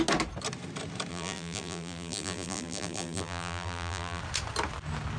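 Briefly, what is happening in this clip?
Scattered clicks, knocks and clatter of a pickup's plastic grille being pulled loose and handled while a chrome air horn is fitted to it.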